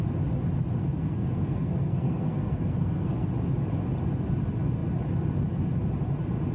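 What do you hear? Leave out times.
Steady cabin noise of a Boeing 737 MAX 8 climbing out after takeoff: a low, even rumble from its CFM LEAP-1B engines and the airflow over the fuselage.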